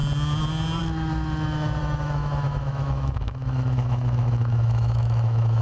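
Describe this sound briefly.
Onboard sound of a 125cc two-stroke kart engine under way, its pitch rising and falling again and again as the kart speeds up and brakes through the corners.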